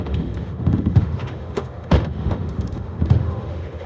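Stunt scooter wheels rumbling over skatepark concrete, with a hard clack as it lands at the very start and three more sharp knocks of deck and wheels striking the surface during the ride.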